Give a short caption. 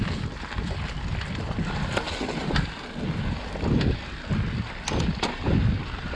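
Wind buffeting the microphone while a Trek Fuel EX 8 mountain bike is ridden along a dirt trail, with tyre noise and short clattering knocks over bumps.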